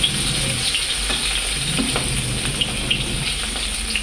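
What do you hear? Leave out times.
Fish pieces sizzling steadily as they shallow-fry in hot mustard oil in a kadhai. A metal spatula scrapes and clicks against the pan now and then as the pieces are turned.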